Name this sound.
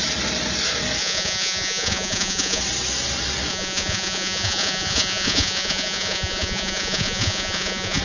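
truck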